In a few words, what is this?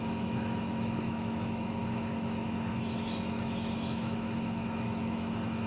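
machine hum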